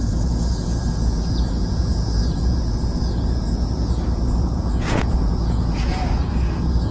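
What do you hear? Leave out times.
Insects chirring steadily at a high pitch.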